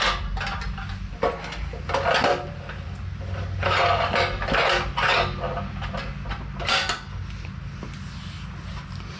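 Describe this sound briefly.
A hand tool is drawn in repeated strokes along a wooden ax handle, shaping the wood.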